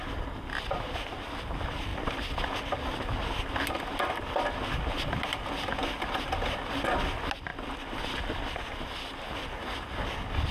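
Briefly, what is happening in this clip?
Mountain bike riding down a dirt singletrack: a steady rumble of tyres on dirt and wind on the microphone.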